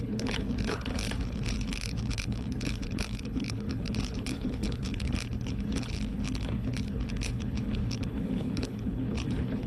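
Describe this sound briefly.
Steady, loud rumble and wind noise of riding along a bumpy dirt road, picked up by a camera on the moving bike, with small rattles and clicks from the rough surface.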